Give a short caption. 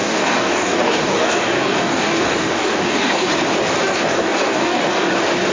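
Freight train horn at a grade crossing: two blasts.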